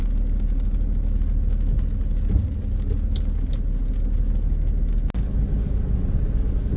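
Steady low rumble of a Toyota Hilux pickup's engine and wet tyres, heard from inside the cabin while it rolls slowly on a rain-soaked road, with a few faint clicks and a brief break about four and a half seconds in.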